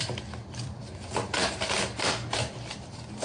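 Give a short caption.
A tarot deck being shuffled by hand.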